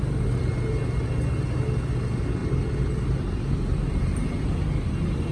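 A motor vehicle engine idling steadily, a low even hum with no change in speed.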